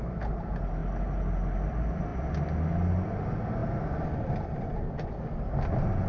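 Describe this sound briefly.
Ford 6.0-litre Power Stroke turbo-diesel V8 pulling the truck forward in four-wheel high, heard from inside the cab.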